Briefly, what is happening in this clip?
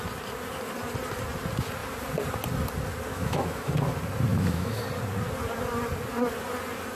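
Honeybees buzzing steadily over an open beehive, with several sharp knocks and clicks of wooden hive frames and a hive tool being handled.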